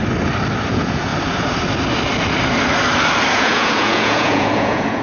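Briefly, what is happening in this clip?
Diesel engine of a Lanka Ashok Leyland bus driving past close by.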